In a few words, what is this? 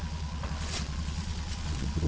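UTV engine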